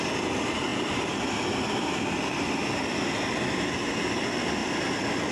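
Gas burners running with a steady roar: a torch flame playing on a blown-glass piece, with a glory hole furnace behind it.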